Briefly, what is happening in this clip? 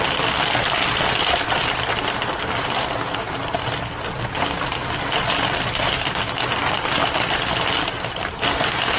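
Steady rain with a dense, rapid patter of drops tapping on a hard surface, swelling and easing in strength several times.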